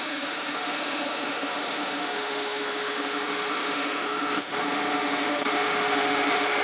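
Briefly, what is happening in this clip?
Wood planer running with a steady hum while boards are fed through and planed.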